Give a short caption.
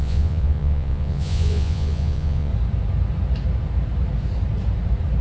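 Steady low rumble of a SEPTA Regional Rail commuter train in motion.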